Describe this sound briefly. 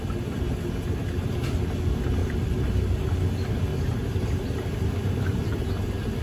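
Panasonic NA-FD10X1HRM top-load inverter washing machine on its spin cycle: the tub of wet laundry spins with a steady low rumble. Over it runs a faint motor whine that slowly rises in pitch as the spin speeds up.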